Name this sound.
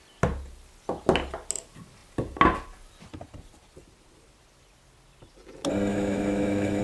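drill press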